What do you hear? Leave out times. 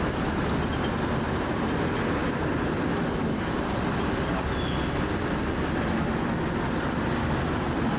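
Steady road-traffic noise heard from the cab of a Scania R580 truck with its V8 diesel running while it crawls through dense street traffic.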